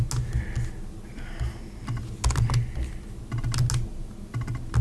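Typing on a computer keyboard: irregular runs of key clicks as code is entered.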